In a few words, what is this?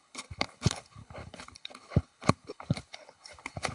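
scratching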